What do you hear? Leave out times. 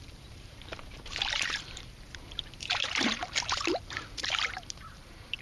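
Geese honking, many separate short calls at an irregular pace.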